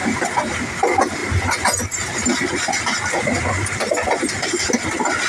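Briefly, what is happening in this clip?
Rear coach of a passenger train running along the track: wheels clattering on the rails, with continuous rattling, knocks and low thumps from the coach.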